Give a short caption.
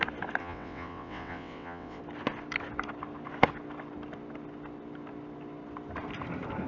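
Scattered light knocks and clicks.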